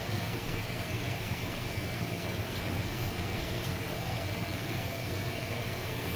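Steady low rumble of background noise, with a brief high hissing noise at the very end.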